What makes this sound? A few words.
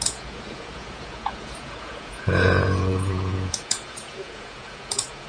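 computer mouse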